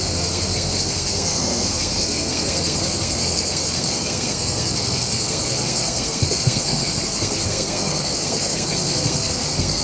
Rosières, Frankrijk - cricets ardeche
a lazy summer day